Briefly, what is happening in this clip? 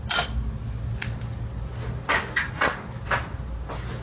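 A handful of short, light clicks and taps.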